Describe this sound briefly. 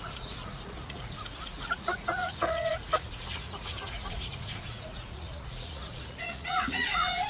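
Chickens clucking.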